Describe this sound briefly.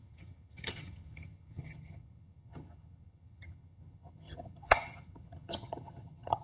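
A cardboard trading-card box being cut open and handled by hand: scattered sharp clicks and taps.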